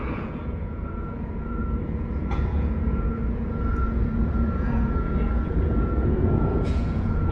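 Heavy vehicle engine rumbling, growing louder, with a steady high whine over it and two brief clicks.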